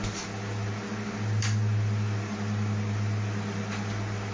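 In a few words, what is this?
appliance hum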